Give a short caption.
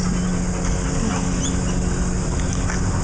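Outdoor ambience of birds chirping and calling.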